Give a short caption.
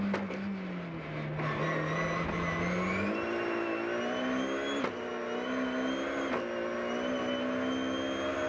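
BMW rally car engine heard from inside the cabin at stage pace. The revs climb with quick steps at the gear changes, fall away, and climb again several times, with a high whine rising and falling along with the revs.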